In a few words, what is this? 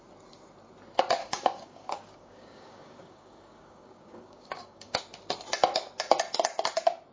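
cutlery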